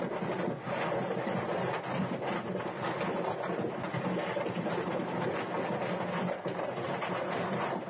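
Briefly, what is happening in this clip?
A large fire burning: a steady rushing noise thick with crackling and popping.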